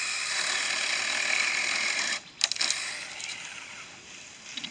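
Battery-powered mini chainsaw (Saker, 20-volt) cutting through a green pine limb. It starts abruptly and runs steadily for about two and a half seconds, then stops. A few sharp cracks and a fading rustle follow as the cut limb comes down.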